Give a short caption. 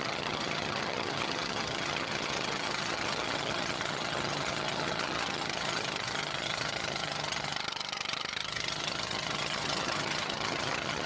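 Engine-driven rice thresher running steadily while bundles of rice stalks are fed into its drum: a low engine hum under a dense rushing, thrashing noise of straw and grain.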